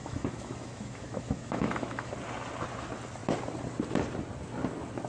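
Fireworks going off around the neighbourhood: irregular pops and bangs, with several louder reports in the second half.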